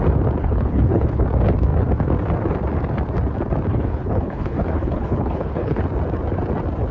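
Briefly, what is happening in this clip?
Wind buffeting a phone microphone held outside the window of a moving car, mixed with the car's road rumble: a loud, steady rushing noise.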